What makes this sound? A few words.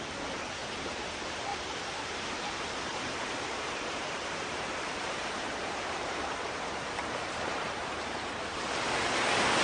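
water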